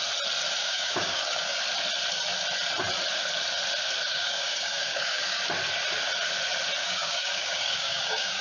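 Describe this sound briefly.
Meat pieces sizzling as they fry in an aluminium pressure cooker, a steady hiss, while a metal spoon stirs them and now and then knocks or scrapes against the pot.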